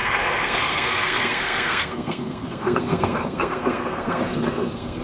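Hand-held gas torch flame hissing steadily as it is played over a welded stainless steel mug to heat-color it; the hiss softens and turns more uneven about two seconds in.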